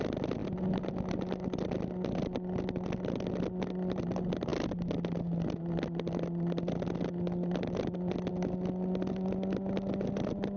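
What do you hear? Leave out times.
2009 Honda CBR600RR inline-four with a Two Brothers exhaust, heard on board while riding.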